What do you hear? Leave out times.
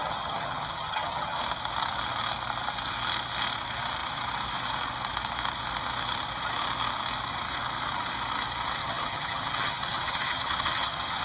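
A pack of racing go-kart engines running hard around a dirt oval as one continuous buzzing drone, heard as a video played back through a phone's speaker. It grows somewhat louder over the last part.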